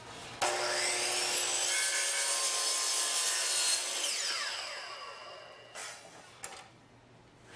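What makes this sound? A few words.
miter saw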